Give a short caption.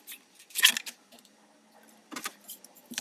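Stiff cardstock being handled and folded by hand: scattered crisp rustles, creases and light taps.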